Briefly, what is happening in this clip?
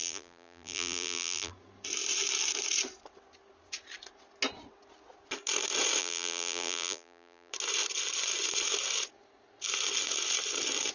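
Stick-welding arc from a 6013 electrode on thin square steel tube, crackling in repeated bursts as the arc is struck and broken again and again.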